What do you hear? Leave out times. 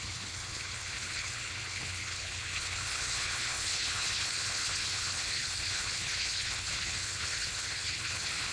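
Sliced onions sizzling as they fry in a HexClad hybrid pan over a gas burner.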